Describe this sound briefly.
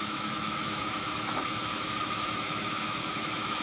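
Band saw mill running steadily as a curved log is fed through the blade, with a steady drone and a high whine from the belt-driven saw.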